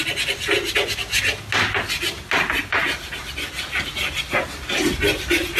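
Chalk scratching and tapping on a chalkboard as a line of handwriting is written, in quick short strokes, with two sharper chalk taps about one and a half and two and a half seconds in.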